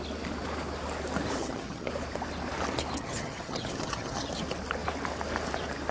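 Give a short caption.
Sea water lapping and sloshing at the shore, a steady wash of small waves.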